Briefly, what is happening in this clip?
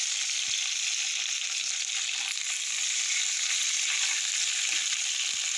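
Bok choy sizzling steadily in a hot nonstick pan, with a few light clicks of metal tongs as the leaves are turned.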